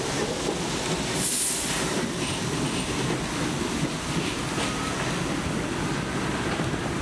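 R32 subway train pulling out and running away along the elevated track: a steady rumble and rattle of steel wheels on the elevated structure. A brief high hiss comes about one and a half seconds in.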